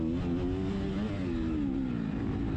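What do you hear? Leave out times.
KTM 250 SX-F four-stroke single-cylinder motocross engine at full race effort.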